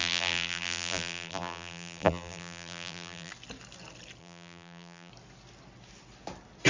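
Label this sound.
liquid pouring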